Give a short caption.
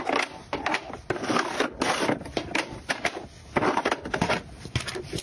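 Cosmetics, makeup brushes and plastic cases being picked up, sorted and set down on a tabletop: a quick, uneven run of plastic clicks, taps and light rattles.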